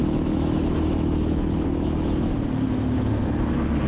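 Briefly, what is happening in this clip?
Suzuki LTZ 400 quad's single-cylinder four-stroke engine running under way, close up, its note stepping up and down several times as the throttle and gears change.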